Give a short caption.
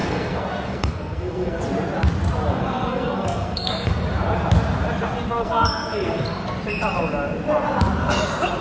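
Basketball game on a wooden court in a large echoing sports hall: a ball bouncing, sneakers squeaking in short high chirps, and players' voices calling out.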